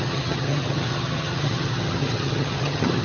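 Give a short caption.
Steady low mechanical hum of background machinery.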